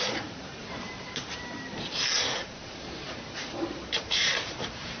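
A kitchen knife cutting pieces off a roll of yeast dough on a floured counter: a few soft scraping swishes, with a light click about one and a half seconds in.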